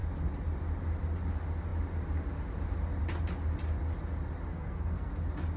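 Sportfishing boat under way: the engines drone steadily under the rush of the wake and wind. A few sharp clicks or taps come a little past halfway and again near the end.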